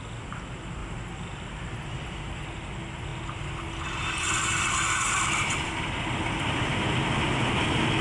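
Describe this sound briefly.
KTM ballast train hauled by a Class 24 diesel locomotive approaching and passing.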